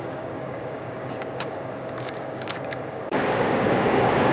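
Steady driving noise inside a moving truck's cab, engine and road, with a few faint irregular clicks. About three seconds in it jumps suddenly to louder road and wind noise.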